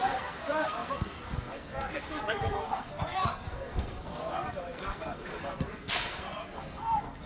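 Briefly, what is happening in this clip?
Footballers' voices calling and shouting across an outdoor five-a-side pitch, with several sharp knocks of a football being kicked.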